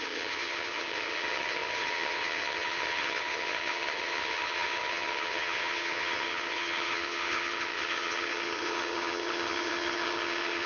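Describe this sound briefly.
Small electric blender-grinder motor grinding whole spices (cinnamon, bay leaf, pepper, cumin) into masala powder.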